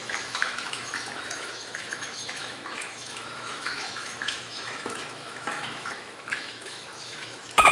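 Husky puppies eating together from one plate: faint quick clicks, licks and chewing as the kibble is picked at. Near the end a sudden, much louder pulsing buzz with a falling pitch cuts in.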